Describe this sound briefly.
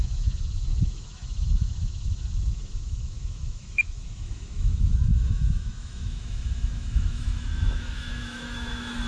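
Electric motor and propeller of a small RC biplane droning steadily in flight, its pitch shifting a little with the throttle.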